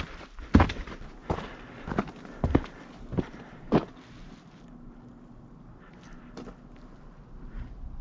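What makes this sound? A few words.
footsteps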